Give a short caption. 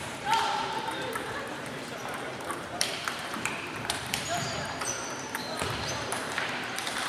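Table tennis balls clicking rapidly and irregularly off bats and tables from several matches played at once in a large sports hall, with players' voices in the background.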